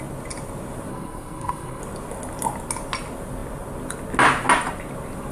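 Two sharp clicks or knocks about a third of a second apart, near the end, over faint background hiss.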